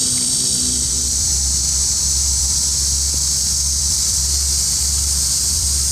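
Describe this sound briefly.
Steady, high-pitched chorus of insects, continuous and unbroken, with a low steady rumble underneath.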